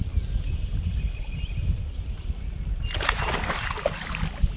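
Low, uneven rumble of wind and water noise on the microphone of a small boat drifting on a river. A bird calls faintly about halfway through, and a short burst of rustling and clicks comes about three seconds in.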